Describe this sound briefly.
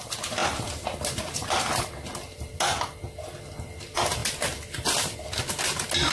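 Foil soup-mix sachet crinkling and being shaken and tapped as tamarind powder is poured into a pot of soup.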